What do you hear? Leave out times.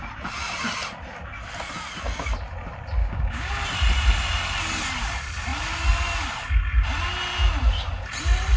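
Electric motors and gearboxes of a Huina remote-control toy excavator whining, the pitch rising and falling in short glides again and again as the boom and tracks move.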